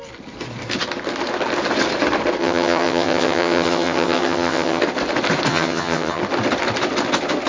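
Bag of microwave popcorn being shaken and handled: a dense, steady crackle of paper rustling and popped kernels rattling, building up about half a second in, as the kernels are coated with the flavoring.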